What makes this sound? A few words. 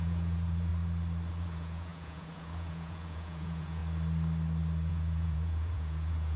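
wind noise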